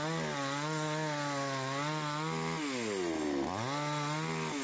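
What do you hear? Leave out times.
Gasoline chainsaw cutting through a coconut palm trunk. The engine pitch rises and falls again and again as the throttle is opened and eased.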